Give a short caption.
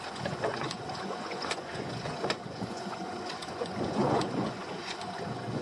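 A lobster-pot line being hauled by hand over the gunwale of a small open boat at sea: water sloshing against the hull in surges, with scattered knocks and clunks from the rope and boat, over a faint steady hum.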